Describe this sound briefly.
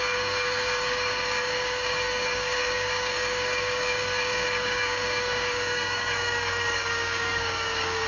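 DC gear motor driving a 3D-printed worm-gear jack screw, running with a steady whine.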